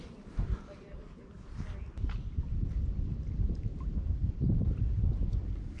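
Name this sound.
fish splash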